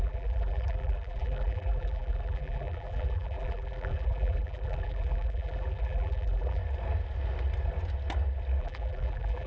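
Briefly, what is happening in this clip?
Steady low rumble of wind and road vibration on the microphone of a camera mounted on a road bike's handlebars while riding.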